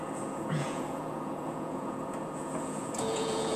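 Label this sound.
sewing machine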